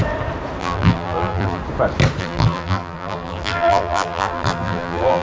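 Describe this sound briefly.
A football being kicked and thudding on artificial turf inside an air-supported dome: several sharp, separate strikes.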